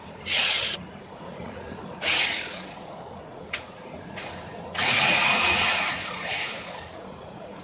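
Ratchet with an 8 mm socket spinning bolts out of the car's front radiator support, in three bursts: a short one, one of nearly a second, and a longer one of about two seconds.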